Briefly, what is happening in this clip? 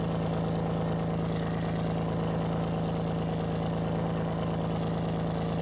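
Yanmar 6CA-ET marine diesel engine idling steadily.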